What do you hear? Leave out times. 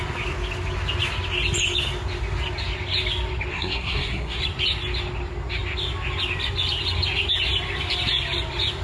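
Birds chirping and twittering continuously, many short calls overlapping, with some falling whistled notes and a low steady hum underneath.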